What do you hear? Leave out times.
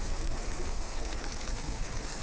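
Wind rushing over the microphone of a flying quadcopter: a loud, steady hiss with a low rumble that swells and eases in gusts.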